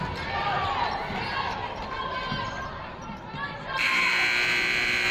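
Sneakers squeaking and a basketball dribbling on a hardwood gym floor amid crowd voices. About three and a half seconds in, the gym's scoreboard horn sounds, loud and steady, for about two seconds.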